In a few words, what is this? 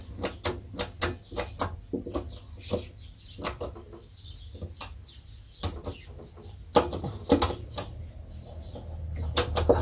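shop press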